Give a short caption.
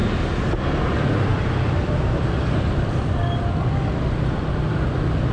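A motor scooter riding through city traffic: its engine and road noise make a steady low rumble, mixed with the surrounding traffic, with no sudden events.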